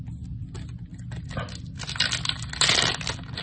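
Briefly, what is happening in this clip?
Foil Yu-Gi-Oh booster pack wrapper crinkling and tearing as it is opened.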